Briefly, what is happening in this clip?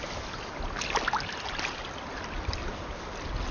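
Shallow river current flowing steadily.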